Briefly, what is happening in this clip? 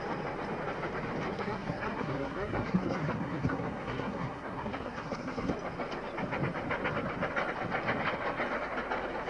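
Gravity slate train of narrow-gauge slate wagons and brake van rolling downhill without a locomotive, wheels clattering on the rails.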